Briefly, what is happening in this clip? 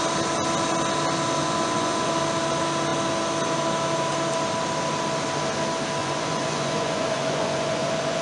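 Malpensa Express electric train rolling slowly to a stop beside the platform: a steady whirring hum with several held tones.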